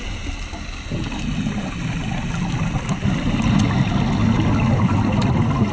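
Steady, muffled underwater noise picked up through an underwater camera housing, mostly low rumble, with bubbling from a scuba diver's exhaled air.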